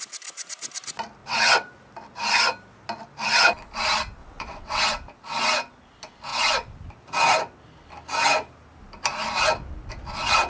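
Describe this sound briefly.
Hand file scraping back and forth across a knife's steel and handle section held in a vise. It starts as a rapid, even run of strokes.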